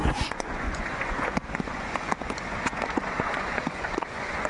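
Heavy rain falling: a dense, steady patter with many sharp single drops ticking through it.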